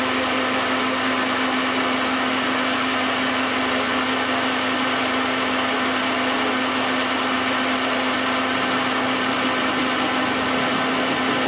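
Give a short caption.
An old metal lathe starting up and running steadily: a constant motor-and-gear hum with a broad whirring hiss over it, unchanging throughout.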